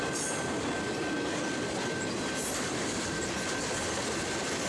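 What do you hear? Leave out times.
Freight cars rolling past close by: a steady clatter of steel wheels on the rails. A thin, high wheel squeal comes and goes over it.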